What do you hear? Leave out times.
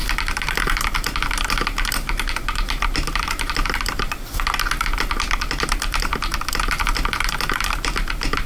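Fast, continuous typing on a mechanical keyboard fitted with lubed KTT Kang White linear switches, a dense clatter of keystrokes with a few brief pauses.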